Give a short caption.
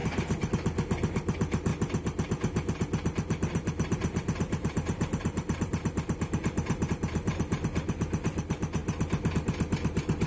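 Rammer hydraulic rock breaker on a Komatsu PC210 excavator hammering rock, its chisel striking in a rapid, steady, even rhythm, with the excavator's diesel engine running underneath.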